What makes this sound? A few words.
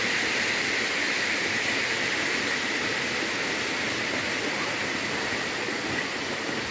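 waterfall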